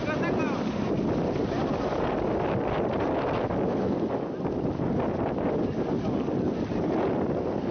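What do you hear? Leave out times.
Steady wind on the microphone over small waves washing in the shallows at the water's edge.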